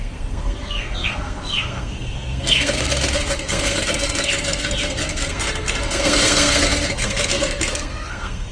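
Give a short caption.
Industrial single-needle lockstitch sewing machine stitching a band collar onto a garment's neckline.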